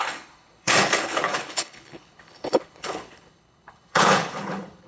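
Rusted metal cabinet panel of a drinking fountain being wrenched loose and pulled off: four rough clattering scrapes, the loudest about a second in and another near the end.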